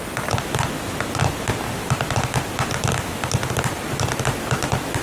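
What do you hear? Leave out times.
Long natural fingernails tapping fast and lightly on a plastic makeup palette, in quick irregular runs of crisp clicks, with short light scratches mixed in.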